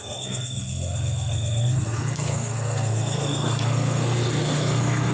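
A low, steady engine hum that grows gradually louder, with crickets chirping and a few faint clicks.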